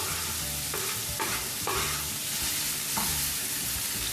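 Diced onion sizzling in sunflower oil in a frying pan as it starts to fry, with a steady hiss. A wooden spatula scrapes it off a wooden board and stirs it, giving a few short knocks.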